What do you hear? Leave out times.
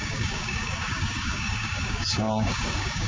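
Three-burner propane camp stove burning, a steady hiss of gas and flame.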